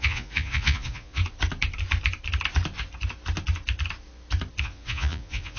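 Typing on a computer keyboard: a quick run of keystrokes, several a second, with a short pause about three and a half seconds in.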